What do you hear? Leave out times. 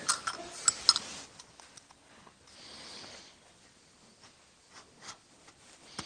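Utility knife cutting a strip of Turcite B way-liner material on a metal surface: scattered sharp clicks and short scraping sounds of the blade working through the plastic.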